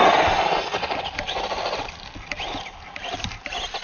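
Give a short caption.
Tamiya DT-01 RC buggy's brushed Silver Can 540 motor and gearbox whining in repeated bursts, the pitch rising and falling as the car speeds up and slows.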